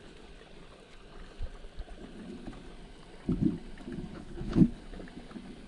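Wind rumbling on the microphone, with irregular rustles and a few sharp knocks, the loudest about four and a half seconds in.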